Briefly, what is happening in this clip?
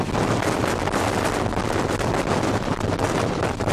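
Passenger train running at about 105 km/h, heard from an open coach doorway: a steady, loud rush of wind buffeting the microphone over the rolling noise of the coach on the track, with many short, irregular knocks.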